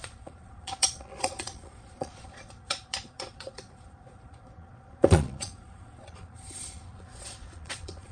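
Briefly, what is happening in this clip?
A knobby scooter tire being worked by hand and with tire spoons onto a hub motor's rim: scattered clicks, scrapes and knocks of rubber and metal.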